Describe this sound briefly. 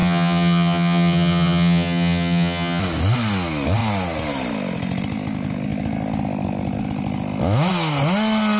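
Stihl MS 462 two-stroke chainsaw cutting a log at full throttle.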